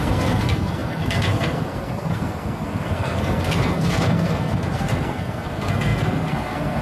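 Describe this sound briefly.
Old Mercedes-Benz 1417 truck's diesel engine running steadily as the truck drives slowly along, with a few brief louder sounds along the way.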